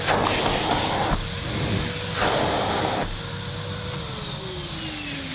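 Numatic Nuvac cylinder vacuum cleaner's 620-watt motor running, with its floor nozzle worked back and forth over a plush carpet so the rush of air swells with each stroke. About four seconds in the motor winds down, its pitch falling steadily.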